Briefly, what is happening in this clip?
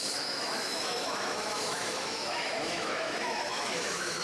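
A pack of radio-controlled oval-racing trucks with 21.5-turn brushless electric motors running laps on carpet.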